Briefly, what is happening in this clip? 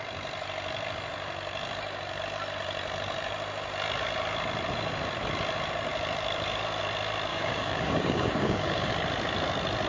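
Allis-Chalmers C tractor's four-cylinder engine running steadily under load while pulling a disc harrow.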